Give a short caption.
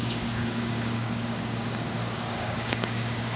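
Steady low mechanical hum with a fainter higher tone above it, like outdoor machinery running, with a few faint taps scattered over it.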